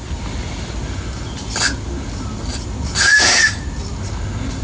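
Steam whistle of a 3.5-inch gauge live-steam model locomotive, a 1:8 scale O&K Feldbahn engine, giving one short blast of about half a second about three seconds in: a rush of steam with a single whistle note. A shorter, fainter hiss comes a little before two seconds.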